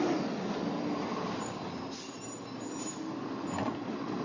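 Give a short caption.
Lodal side-loading garbage truck idling at the curb with a steady whine over the engine hum.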